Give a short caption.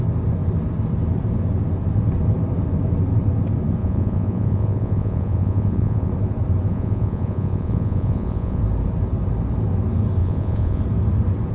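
Steady driving noise inside the cabin of a Hyundai Creta Prime IVT cruising at moderate speed: a low engine and tyre hum.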